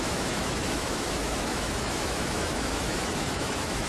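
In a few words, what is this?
ship wake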